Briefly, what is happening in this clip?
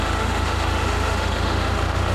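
A tractor engine running steadily at low revs.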